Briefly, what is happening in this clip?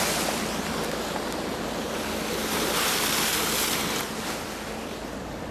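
Bow wave of a moving boat: water rushing and splashing along the hull, with wind buffeting the microphone and a steady low engine hum underneath.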